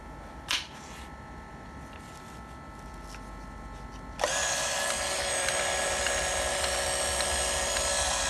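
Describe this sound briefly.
Konica POP AF-200 compact film camera: a few sharp clicks and a brief motor whir.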